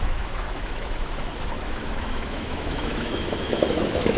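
Shallow stream running over stones, with a steady low rumble underneath.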